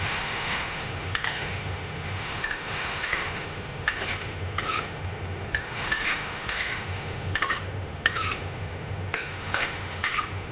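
Metal spatula scraping and clacking against a metal wok as food is stir-fried, with irregular sharp strikes over a steady sizzle.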